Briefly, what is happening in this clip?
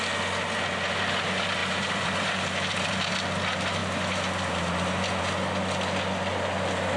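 Claas Lexion 750 combine running in the field, harvesting and unloading corn on the go: a loud, steady mix of diesel engine and threshing machinery.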